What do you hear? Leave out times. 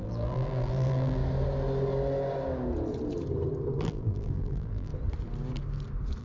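A motor vehicle passing close by.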